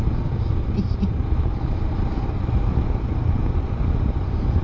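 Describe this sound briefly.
Royal Enfield Himalayan's single-cylinder engine running steadily while the motorcycle cruises along, heard with the rush of riding on the bike's onboard microphone.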